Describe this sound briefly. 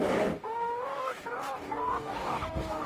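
Domestic chickens clucking, a run of short wavering calls that overlap.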